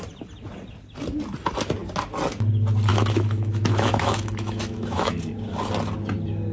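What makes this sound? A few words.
rustling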